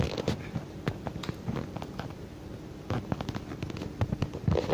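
A toddler eating avocado with his fingers: scattered soft clicks, small mouth smacks and handling noises, busier and a little louder in the last two seconds.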